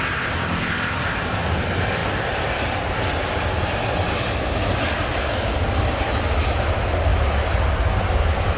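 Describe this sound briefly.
Airbus A350 twin-jet airliner's Rolls-Royce Trent XWB engines spooling up for takeoff.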